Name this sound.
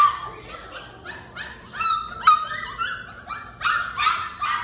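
puppy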